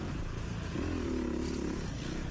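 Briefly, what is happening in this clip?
Dirt bike engine under way on a trail, its note rising and falling over and over as the throttle is opened and closed.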